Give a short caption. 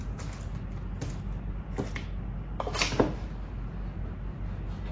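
Scattered light clicks and taps of small garden items, plastic plant markers among them, being picked up and handled around a wooden caddy on a glass table.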